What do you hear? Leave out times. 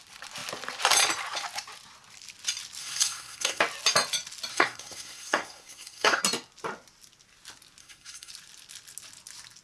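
Stainless steel dinner knives in clear plastic sleeves being handled and laid out on a table: crinkling of the plastic wrap mixed with clinks and taps of the metal knives against each other and the tabletop.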